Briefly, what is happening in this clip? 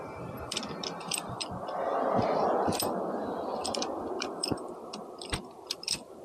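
Scattered sharp clicks and clinks of a socket wrench on the clutch spring bolts of a Royal Enfield Interceptor 650, as the low-torque 10 mm bolts are backed out a little at a time.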